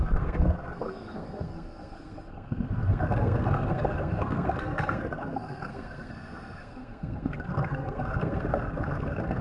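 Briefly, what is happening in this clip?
Scuba regulator breathing heard underwater.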